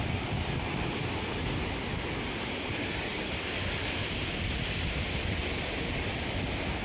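Ocean surf washing onto a rocky shore as a steady wash of noise, with wind buffeting the microphone in low gusts.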